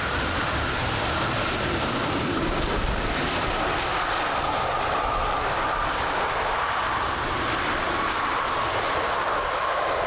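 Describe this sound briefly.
Boeing 777F jet engines on a landing: a fairly quiet whine with high tones gliding down.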